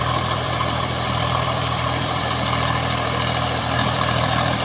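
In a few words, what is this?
tractor engine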